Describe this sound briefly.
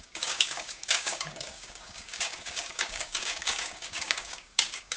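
Metal spoon scraping and clicking against the sides and bottom of an aluminium foil tray as a mixture is stirred and worked, in quick irregular strokes.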